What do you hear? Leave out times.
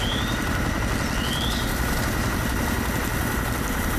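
A small belt-driven feed-grinding machine running with a steady mechanical hum and a thin high whine.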